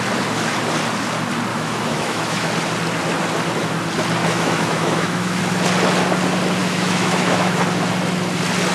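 Water lapping and splashing against a small sailboat's hull under sail, with wind buffeting the microphone. A steady low hum runs underneath.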